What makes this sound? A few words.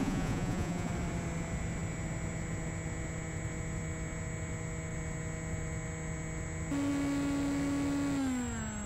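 RC plane motor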